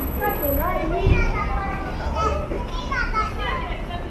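Children's voices calling out and chattering while they play, mixed with other voices of passers-by over a low background rumble.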